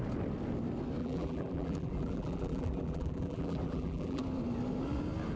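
Enduro dirt bike engine running under load over a muddy, rutted trail, its note wavering with the throttle and dipping then rising again near the end, with a few light ticks of debris.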